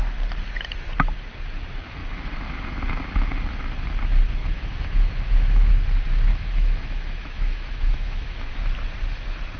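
Shallow surf washing over the sand at the water's edge, with wind rumbling on the microphone. A sharp click and a few brief high chirps come about a second in.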